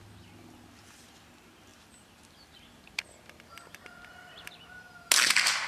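A single shot from a Marlin Model 60 .22 LR rifle: a sharp crack near the end that trails off over most of a second. A small click comes a couple of seconds before it.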